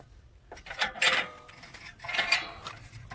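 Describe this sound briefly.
Sheet-metal strip being bent by hand in a steel bench vise: irregular bouts of metallic clanking, rattling and scraping as the strip is worked over and the vise handle is turned, with brief ringing from the metal, separated by short quiet pauses.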